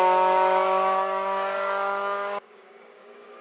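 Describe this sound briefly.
Kia Picanto rally car's engine at full throttle, revs climbing as it pulls away. After a sudden drop, the engine is heard faint and distant, revs rising and falling through the gears.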